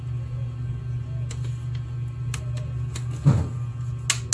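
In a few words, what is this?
rooster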